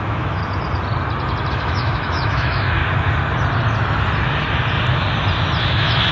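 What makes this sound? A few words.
airliner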